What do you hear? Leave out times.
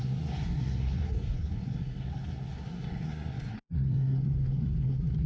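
Small two-blade helicopter's engine and rotor running with a loud, steady low hum.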